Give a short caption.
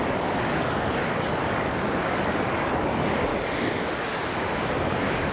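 Steady rush of surf washing up on the beach, mixed with wind blowing on the microphone.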